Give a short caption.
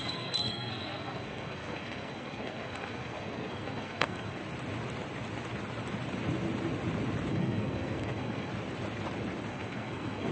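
Steady rain falling, with scattered drips and ticks.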